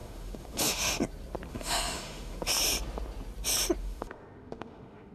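A woman sobbing: four gasping sobs about a second apart, some with a brief catch in the voice. The sound cuts off suddenly about four seconds in.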